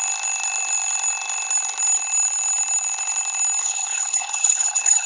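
Twin-bell alarm clock ringing without pause, its hammer rattling rapidly against the two metal bells: a steady, high-pitched ring, loud enough to wake the neighbours.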